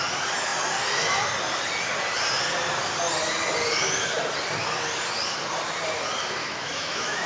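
Several electric radio-controlled off-road racing cars running round a hall track, their motors whining and sliding up and down in pitch as they accelerate and brake, overlapping one another.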